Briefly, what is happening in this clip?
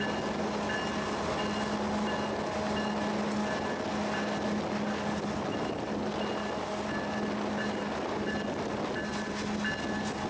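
Ferromex diesel freight locomotives passing close by, with a steady engine hum and a high, pulsing tone over the rumble.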